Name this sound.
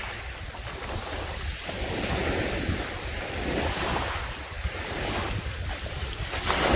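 ocean waves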